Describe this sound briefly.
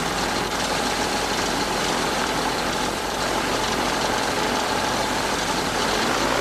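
Konig SD570 three-cylinder two-stroke radial aero engine running steadily on the ground, a run-up after a period of storage.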